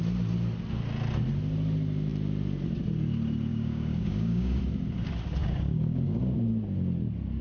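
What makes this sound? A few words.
car engine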